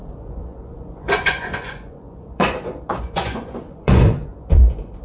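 Metal pans clattering and clanking as a frying pan is fetched, with two heavier thumps about four and five seconds in.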